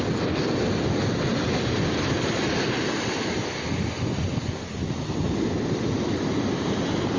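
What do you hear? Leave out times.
Ocean waves breaking and foamy surf washing over the sand at the water's edge, a steady rushing noise that swells and eases, with wind buffeting the microphone.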